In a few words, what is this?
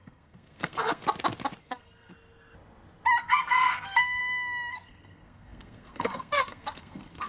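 rooster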